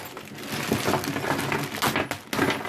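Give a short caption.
Clear plastic bag crinkling as it is pulled open, with loose steel sockets and hand tools clinking and clattering against each other and onto a wooden workbench in a rapid run of sharp knocks.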